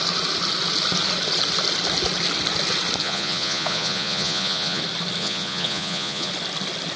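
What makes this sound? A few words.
waterfall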